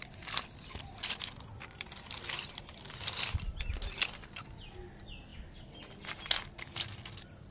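Small plastic toy trucks and building blocks being handled: scattered light clicks and knocks of plastic on plastic, with rustling against a cloth.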